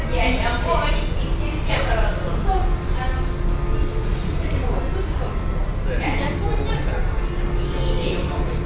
Taipei Songshan Airport - In the airport departure lounge
In the airport departure lounge, Waiting for a flight passengers, Zoom H6 + Soundman OKM II